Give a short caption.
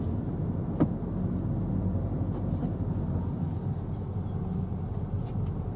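Inside a car's cabin while driving slowly: a steady engine and tyre hum.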